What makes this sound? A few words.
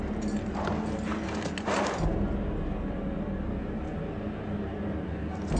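horse hooves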